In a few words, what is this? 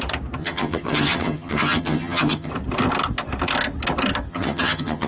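ratchet wrench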